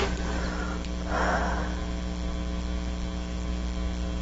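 Steady low electrical mains hum, with a faint click and then a soft breath or sniff about a second in.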